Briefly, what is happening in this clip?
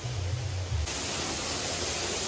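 Steady rushing of falling water from a waterfall, an even hiss with no breaks.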